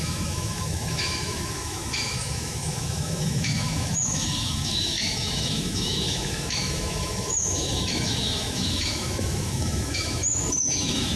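Small forest birds calling: short high calls repeating every second or so, with a few brighter chirps, over a steady low background noise.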